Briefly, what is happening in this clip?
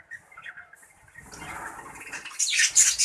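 Budgerigars chattering and squawking in bouts of fast, scratchy trills, with short pauses between the bouts.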